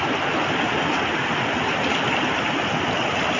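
Mountain river rushing steadily over rocks, a constant hiss of flowing water.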